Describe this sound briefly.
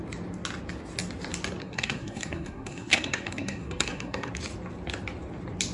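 Foil cream cheese wrapper crinkling as it is torn and peeled off the block by hand: faint, irregular crackles.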